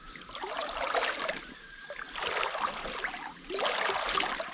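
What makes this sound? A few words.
kayak paddle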